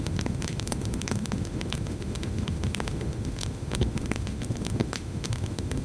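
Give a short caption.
Wood campfire crackling, with frequent sharp, irregular pops and snaps over a faint hiss of burning logs.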